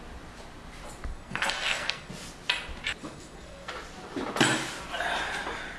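Handling noises at a desk: short rustles and knocks of a deck of playing cards being gathered in the hands, and an office chair shifting as a man gets up.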